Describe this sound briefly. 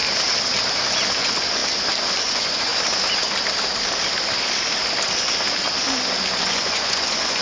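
Rain falling on the river and the surrounding rainforest, with a steady, high-pitched insect chorus over it.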